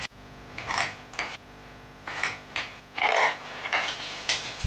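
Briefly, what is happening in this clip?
Scissors cutting a sheet of white paper in a run of short, faint snips, with the paper rustling as it is handled.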